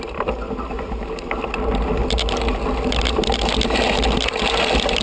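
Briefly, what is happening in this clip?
Mountain bike rolling and rattling over a rough dirt singletrack, with a steady low rumble.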